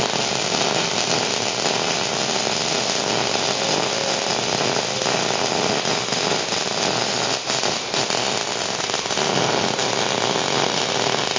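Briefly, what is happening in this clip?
Millermatic 251 MIG welder's arc running one continuous bead with argon-CO2 shielding gas.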